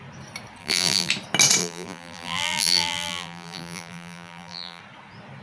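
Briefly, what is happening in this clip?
Teak stool parts clicking and knocking against each other as they are handled and fitted.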